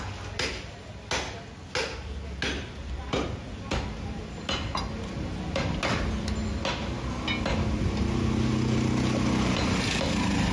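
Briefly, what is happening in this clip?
A butcher's knife knocks against a wooden chopping block as beef is cut.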